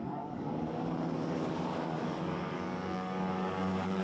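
Four-stroke racing scooter engine held at high revs, a steady buzzing note that grows much louder near the end as the scooter closes in.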